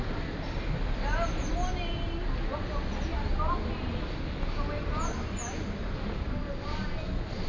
Ribeira Brava, back street in downtown - around the block
(binaural) walking around the backstreets in downtown of Riberia Brava. Sounds comming from different shops, cafes, businesses, radios and workshops.